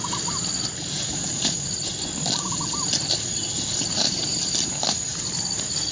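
Steady high drone of insects, with irregular sharp crisp rips and crunches of cattle tearing and chewing grass as they graze close by.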